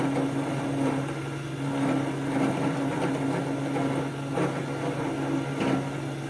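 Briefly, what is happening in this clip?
A 775 DC motor spindle running at 24 volts, belt-driving a 10 mm nACo-coated end mill that takes light cuts in a finned metal cylinder: a steady motor whine with the rasp of the cutter in the metal.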